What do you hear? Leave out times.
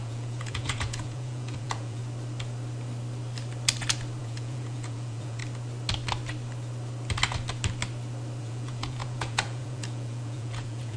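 Keys of a computer keyboard being typed in short, irregular runs of clicks, over a steady low hum.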